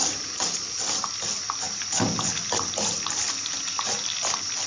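Raw long-grain rice sizzling in butter and oil in a frying pan while a wooden spoon stirs it, with irregular scrapes and clicks of spoon and grains against the pan: the rice is being toasted before any liquid goes in.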